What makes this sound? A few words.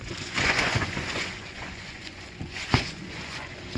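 plastic film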